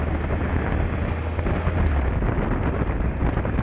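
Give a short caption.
Wind rushing over the camera on a moving motorcycle, over the low drone of its engine.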